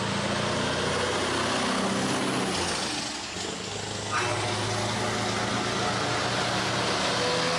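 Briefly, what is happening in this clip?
Tow trucks and other vehicles in a convoy driving past one after another, the engine and road noise rising and falling as each goes by. Vehicle horns sound several times as they pass.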